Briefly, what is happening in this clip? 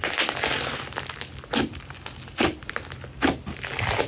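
Glossy slime being stretched, folded and squeezed by hand, making sticky crackling and popping sounds in clusters, with a few quieter stretches between them.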